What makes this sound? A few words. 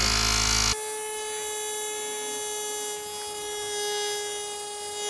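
tire inflator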